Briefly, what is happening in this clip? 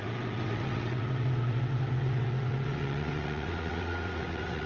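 2015 Ram 1500's 5.7-litre Hemi V8, with a Stage 2 cam and long-tube headers, making a full pull on a chassis dyno in fourth gear.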